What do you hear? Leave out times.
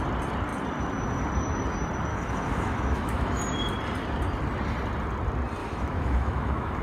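Covered hopper cars of a BNSF grain train rolling across a steel truss bridge: a steady rumble of wheels on the rails.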